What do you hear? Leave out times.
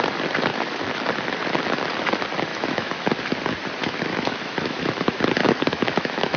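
Heavy rain falling steadily.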